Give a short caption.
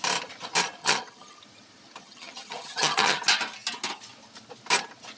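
Diesel injector nozzle from a Komatsu 3D84 engine spraying on a hand-lever pop tester, giving a series of short, sharp hissing bursts as the lever is pumped.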